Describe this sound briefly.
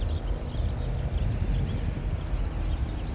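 A chorus of many small birds chirping in quick, overlapping calls, over a steady low rumble of idling truck engines.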